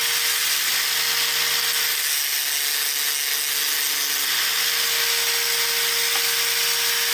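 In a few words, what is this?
angle grinder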